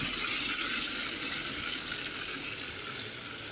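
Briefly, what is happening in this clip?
Rain on a wet street.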